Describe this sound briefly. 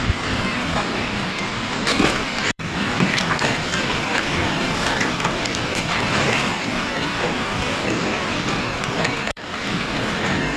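Steady rushing of water pouring from a pipe into a trout pond, with a few short splashes and slaps from live trout being handled and flopping.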